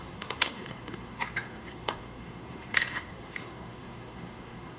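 Eggs being cracked by hand over a steel stand-mixer bowl: a scatter of light taps and eggshell crackles, the sharpest about three seconds in.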